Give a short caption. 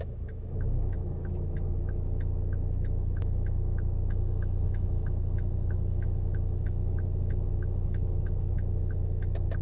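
Opel Vectra C's engine and climate system heard from the cabin.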